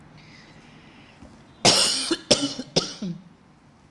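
A woman coughing: one loud cough just under two seconds in, followed by two shorter coughs.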